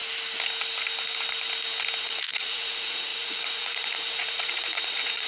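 Minced onion crackling faintly in a frying pan, with small ticks as it is stirred and one brief louder scrape of a wooden spatula through the onions about two and a half seconds in. A faint steady hum runs underneath.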